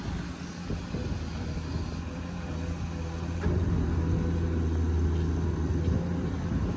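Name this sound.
excavator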